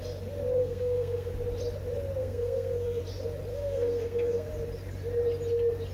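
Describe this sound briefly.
Birds cooing: low, wavering coos around 500 Hz repeated almost without pause, sometimes overlapping, with a few faint high chirps. A steady low hum runs underneath.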